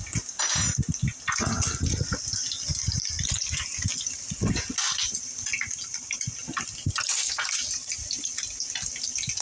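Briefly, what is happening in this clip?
Eggs frying in hot oil in a nonstick pan, with a steady sizzle full of small crackles and pops.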